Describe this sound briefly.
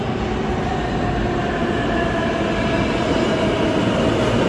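An R160 New York City subway train approaches through the tunnel and pulls into the station.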